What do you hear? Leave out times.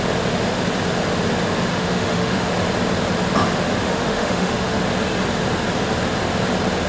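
Steady background rumble of city traffic and construction-site machinery with a constant low hum, and one short knock late on.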